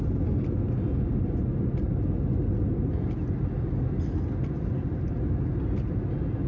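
Steady low rumble of jet engines and rushing air heard inside the passenger cabin of an Airbus A321neo in cruise, with a few faint clicks.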